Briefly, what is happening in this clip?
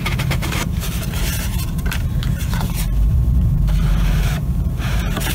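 Chalk ink pad rubbed along the edges of cardstock in short, scratchy strokes, with paper sliding and being shifted in between.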